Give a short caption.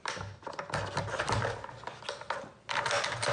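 A dog pawing and nosing a plastic puzzle toy's sliding pieces and pegs against a wooden floor.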